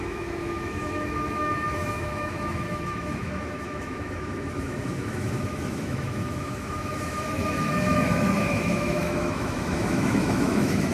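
Passenger train passing close beneath a footbridge: a continuous rumble with a steady whine of several tones above it. The rumble grows louder about seven seconds in.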